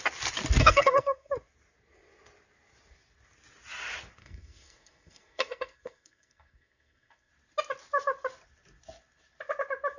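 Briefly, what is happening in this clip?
Miniature serama bantam chickens clucking.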